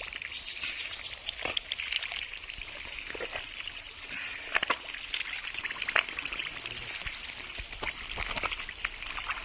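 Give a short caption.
Wet splashing and squelching as a person wades and digs with his hands through deep pond mud and shallow water, an irregular run of slaps and sloshes.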